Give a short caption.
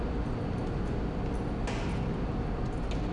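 A hard plastic camp-stove carry case is handled and set down on a pickup's tailgate.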